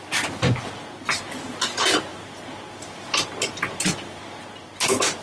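Soft knocks, clicks and rustles of a person getting up and moving about close to the microphone, with clothing brushing past it, scattered irregularly and bunching together about four and a half seconds in.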